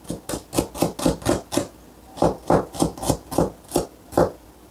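Chinese-style cleaver chopping a shallot on a wooden cutting board: a regular run of knocks, about four a second, with a short pause near two seconds in.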